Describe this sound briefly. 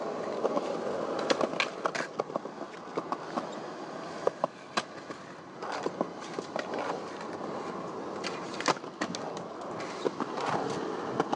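Skateboard wheels rolling on smooth concrete, with frequent sharp clacks as the board strikes the ground.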